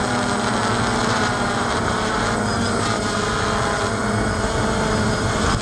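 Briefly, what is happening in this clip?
DJI Phantom quadcopter's brushless motors and propellers whirring steadily with a slightly wavering pitch, heard close up from the camera mounted on the drone itself.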